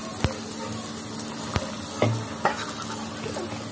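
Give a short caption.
Small puris deep-frying in hot oil in a wok: a steady sizzle with scattered crackles, as a wire spider skimmer stirs and presses them in the oil.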